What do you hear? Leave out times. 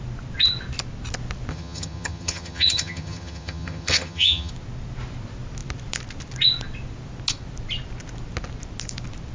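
Budgerigar tapping its beak against mirror glass: sharp, irregular clicks, mixed with a few short chirps.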